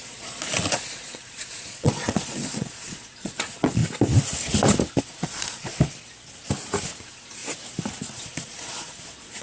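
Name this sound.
handling noise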